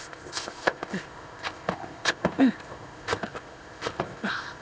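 A cleaver chopping a pineapple on a wooden chopping block: a dozen or so irregular sharp knocks as the blade cuts through the fruit and strikes the wood.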